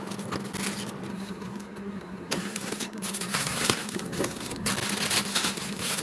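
Tissue paper and paper pages rustling and crinkling as gloved hands handle and wrap a spiral-bound book, busier from about two seconds in, over a faint steady hum.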